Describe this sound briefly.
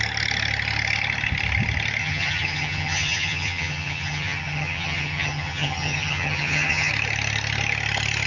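Diesel farm tractor engine running steadily as it works a field, a continuous low drone. It grows louder.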